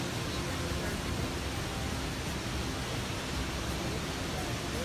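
Niagara's Horseshoe Falls: a huge volume of water pouring over the brink, heard as a steady, loud, unbroken rushing roar of falling water and spray.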